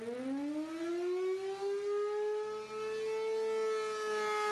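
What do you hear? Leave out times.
Gasoline-powered B&N Mobil Directo BN52G siren sounding, really loud.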